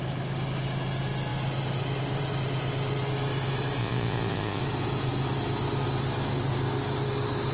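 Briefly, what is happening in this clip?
CN freight train rolling past close by: the steady rumble and clatter of freight cars' steel wheels on the rails.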